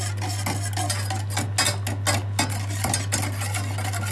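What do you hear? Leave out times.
Wire whisk beating a cold cocoa, sugar, milk and oil sauce in a stainless steel pot: continuous quick clicking and scraping of the wires against the metal.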